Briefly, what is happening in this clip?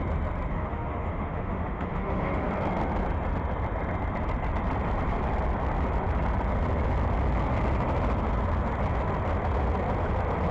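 CSX freight train passing close at speed.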